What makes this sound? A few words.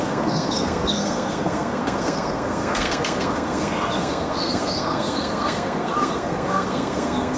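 animal calls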